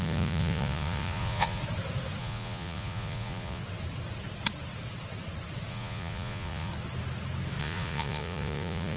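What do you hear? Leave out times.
Outdoor ambience.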